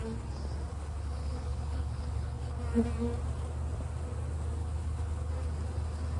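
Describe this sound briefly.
Honeybees in an opened hive humming in a steady low drone.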